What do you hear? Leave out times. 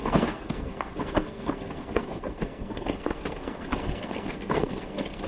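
Mountain bike rattling over a rough, rocky trail on a descent: many irregular sharp knocks and clatters from the bike and tyres over a steady rushing noise.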